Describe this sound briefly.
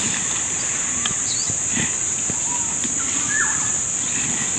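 Outdoor insect drone, a steady high buzz.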